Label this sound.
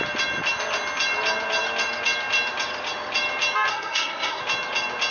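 train horn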